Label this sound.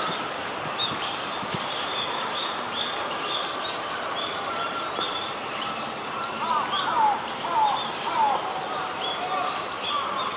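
birds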